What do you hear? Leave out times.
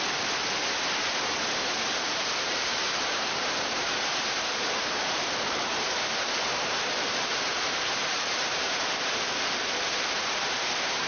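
Jet engine noise on a carrier flight deck: a loud, steady roar from an F/A-18 Super Hornet running on the catapult.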